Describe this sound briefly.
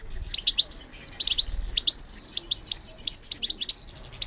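European goldfinch singing.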